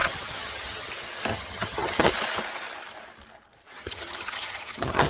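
Dry rice pouring from a large bag into a clear plastic storage container: a steady hiss of grains with small clicks against the plastic. The flow thins out about two and a half seconds in, picks up again, and a low knock comes near the end.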